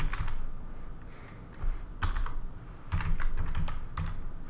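Typing on a computer keyboard: irregular keystrokes in a few short runs as a word is typed.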